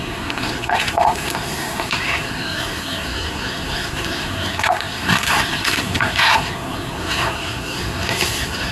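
Metal tools and the steel rod-and-pipe jig being handled, giving scattered sharp clicks and clinks. The loudest comes near five seconds in, with a cluster of smaller knocks soon after.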